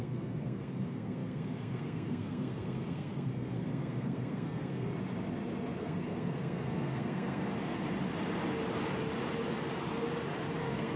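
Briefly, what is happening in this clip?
An n-Wagen (Silberling) push-pull train with a DB class 111 electric locomotive pulls out past the listener with a loud, continuous rumble of wheels and running gear.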